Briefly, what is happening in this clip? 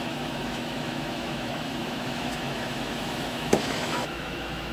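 Steady machine hum and noise, with a few short sharp knocks or clicks.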